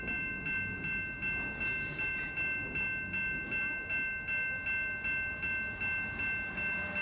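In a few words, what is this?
crossing bell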